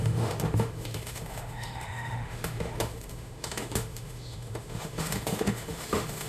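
Cellophane shrink wrap crinkling and tearing as it is pierced with a pen and pulled off an album box, with scattered small clicks and scrapes over a low steady hum.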